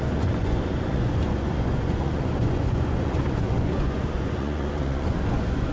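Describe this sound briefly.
Steady engine and road noise of a car driving in city traffic, heard from inside the cabin.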